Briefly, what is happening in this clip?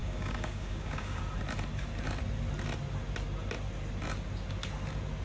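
Short, irregular scrapes and crackles of vinyl decal film being worked by hand, over a steady low hum.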